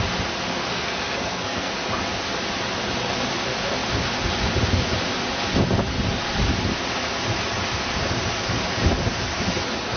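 Steady rushing of water at a mill waterwheel, with wind buffeting the microphone in uneven low rumbles.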